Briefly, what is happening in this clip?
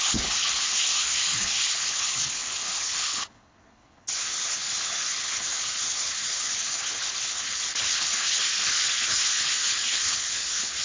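Beech mushrooms, carrot and onion sizzling in a hot frying pan as they are stir-fried, with a few soft thumps.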